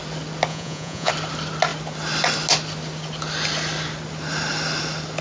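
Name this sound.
craft ribbon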